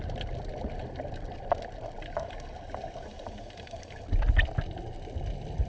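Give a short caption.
Muffled underwater sound from a scuba dive: a steady low rushing noise with scattered sharp clicks and a few louder knocks.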